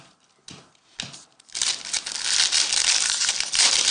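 A few soft clicks, then from about one and a half seconds in, a plastic wrapper crinkling and tearing continuously as hands pull it open.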